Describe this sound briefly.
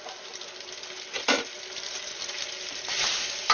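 Sweet potato glass noodles with chicken and vegetables sizzling in a steel wok, with a wok spatula scraping and clattering against the wok as the noodles are stirred and tossed.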